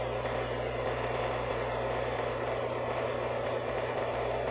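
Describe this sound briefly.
Refrigerant recovery machine running steadily with a low hum, its compressor pulling refrigerant out of a car's A/C system into a recovery cylinder.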